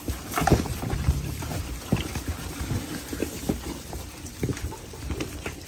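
Piglets shuffling and rooting in straw bedding close by: irregular rustling and scuffing with short, soft grunts.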